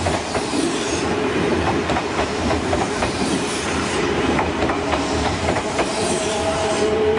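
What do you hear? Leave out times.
Odakyu Line stainless-steel commuter electric multiple unit passing close by, its wheels clacking over the rail joints with a steady wheel squeal on the curve.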